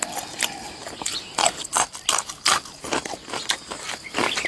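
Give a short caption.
Close-up chewing and crunching of a raw green vegetable stalk eaten with fish larb.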